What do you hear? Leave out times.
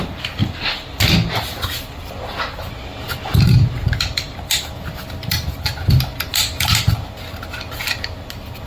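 Scattered clicks, knocks and rattles of a PepperBall TCP launcher being handled at a workbench.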